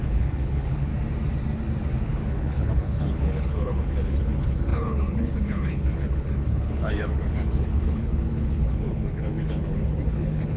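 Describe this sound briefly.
Nissan March hatchback heard from inside the cabin while driving at a steady speed: a steady low engine and road drone.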